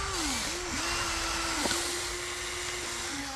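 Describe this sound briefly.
Small electric motors of a Huina radio-controlled toy excavator whirring in a high whine as the boom, arm and bucket are worked. The whine starts and stops repeatedly and steps up and down in pitch as different functions are run.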